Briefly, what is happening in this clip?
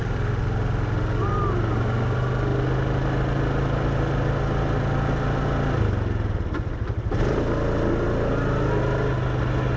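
Quad bike engine running steadily as the bike rides along, heard close up from the handlebars.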